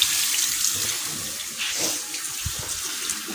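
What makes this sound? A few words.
water tap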